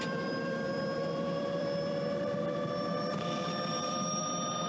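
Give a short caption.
Bell 206 JetRanger helicopter's Allison 250 turboshaft engine and rotor heard from inside the cabin: a loud, steady turbine whine over a low rotor rumble, the whine creeping slightly up in pitch.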